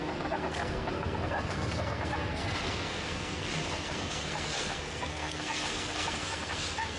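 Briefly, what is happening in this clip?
Footsteps and the detector coil brushing through dry leaf litter and twigs on a dirt trail, with scattered faint short chirps and a few sharp clicks throughout.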